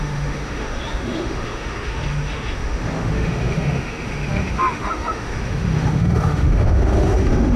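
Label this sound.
bear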